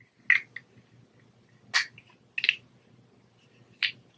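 Hard plastic GoPro mount parts clicking as they are handled: about six sharp clicks at irregular intervals, the loudest in the first half-second.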